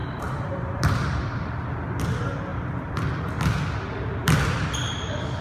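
A basketball bouncing on a hardwood gym floor, about eight irregular bounces that echo in the big hall. A brief high sneaker squeak comes near the end.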